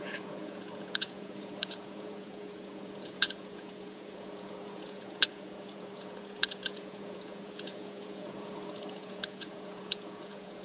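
Raccoon eating from a plate: faint, irregular sharp clicks and crunches of chewing, about a dozen spread over the stretch, over a low steady hum.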